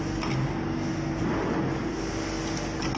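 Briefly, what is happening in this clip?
Pneumatic pad printing machine cycling: a steady mechanical hum, with short air hisses and a few sharp clacks as the silicone pad moves up and down between the ink plate and the part.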